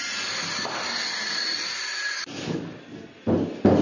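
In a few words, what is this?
circular saw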